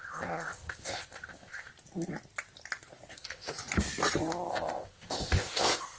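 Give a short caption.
Cat eating wet canned food from a steel bowl: a rapid, irregular run of wet smacking and chewing clicks as it laps and bites, with a few short pitched sounds in between.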